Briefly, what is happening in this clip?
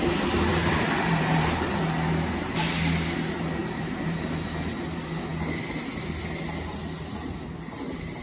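Diesel multiple unit's engines running with a steady low drone as the train pulls out of the platform.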